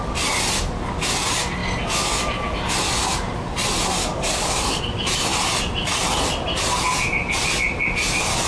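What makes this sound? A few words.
spray can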